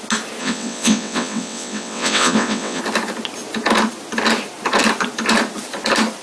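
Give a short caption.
A homemade chuck key turning the scroll of an old three-jaw lathe chuck.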